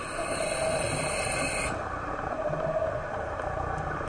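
A scuba diver breathing in through the regulator: a hiss of about two seconds at the start, then the low background of the water.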